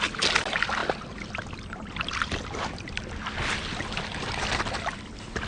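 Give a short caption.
Water sloshing and lapping against a fishing kayak's hull, with scattered knocks and clicks of gear against the boat.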